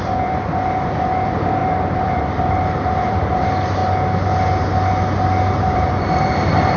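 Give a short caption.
A DD51 diesel-hydraulic locomotive hauling loaded tank wagons rumbles in at low speed, its engine drone growing louder as it draws near. A steady, rapidly pulsing ringing tone runs over it throughout.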